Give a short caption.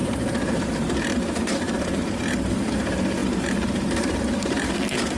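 Riding noise picked up by a bicycle rider's action camera: a steady rumble of wind and road with scattered clicks and rattles.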